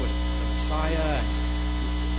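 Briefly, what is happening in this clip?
Steady low electrical mains hum.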